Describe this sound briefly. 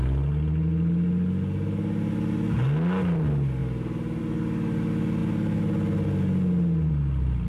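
2004 Jeep Wrangler TJ engine running through a straight-pipe exhaust with no muffler, heard from underneath near the pipe.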